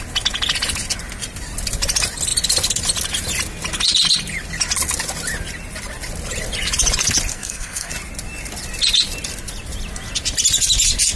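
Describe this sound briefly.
Pet budgerigars chirping and chattering in scattered short high-pitched bursts, with occasional wing flapping.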